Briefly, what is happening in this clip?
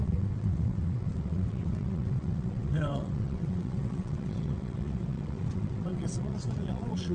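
Steady low rumble of a jet airliner's cabin while taxiing.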